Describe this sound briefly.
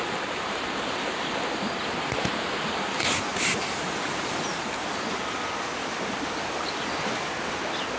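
Steady, even outdoor background hiss of open bush.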